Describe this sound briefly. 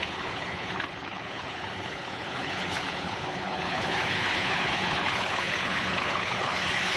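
Popcorn caramelizer machinery running.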